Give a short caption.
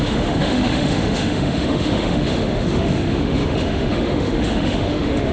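Freight train of open gondola wagons rolling along the rails.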